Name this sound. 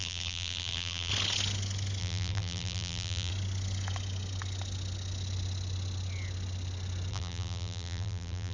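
hum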